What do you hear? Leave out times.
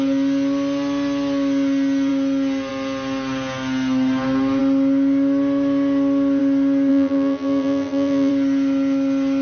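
Polaris Axys 800 two-stroke twin snowmobile engine, fitted with a Jaws single pipe and stock silencer, held at wide-open throttle around 8,000 RPM during a dyno power pull: a loud, steady high drone.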